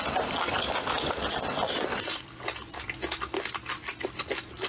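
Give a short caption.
Close-up eating sounds.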